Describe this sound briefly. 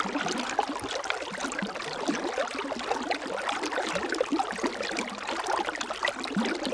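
Gentle lake waves lapping: a steady, fine splashing and trickling with no pauses.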